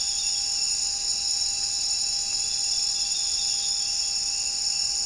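Night insect chorus of the rainforest: crickets and other insects trilling steadily at a high pitch in many overlapping layers, over a steady lower tone. Just before the end there is a brief click, and the chorus changes suddenly.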